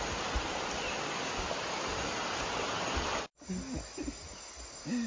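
Steady, even hiss of rainforest background noise that cuts off abruptly about three and a half seconds in. After the cut comes a quieter forest background with a thin, high, steady tone and a few faint distant voices.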